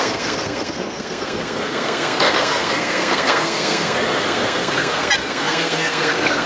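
Busy city street traffic at night: a steady wash of passing cars and taxis, with car horns tooting now and then. A single short sharp click about five seconds in.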